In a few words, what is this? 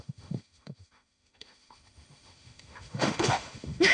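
dog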